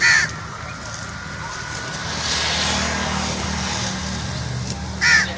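A crow caws twice, once just after the start and once near the end, over a low steady rumble of distant traffic whose hiss swells in the middle as a vehicle passes.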